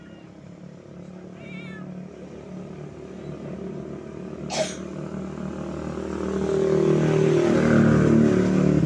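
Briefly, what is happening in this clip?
A calico stray cat meows a few short times, calling for food because it is hungry.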